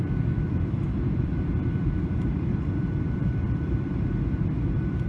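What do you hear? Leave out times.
Steady cabin noise of a Boeing 737-800 in descent on approach: a deep, even rumble of airflow and its CFM56 jet engines, with a faint steady high whine above it.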